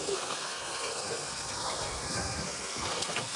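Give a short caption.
Floating lake fountain's water jet falling and splashing onto the water surface close by.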